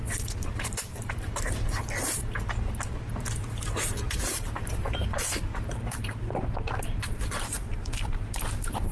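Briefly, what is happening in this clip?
Close-miked chewing and biting of braised pork knuckle: a quick, irregular string of clicks and smacks from the mouth.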